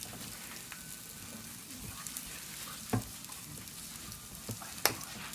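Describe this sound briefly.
Steady crackling sizzle of hot food, with a few sharp knocks as the plate is wiped and handled.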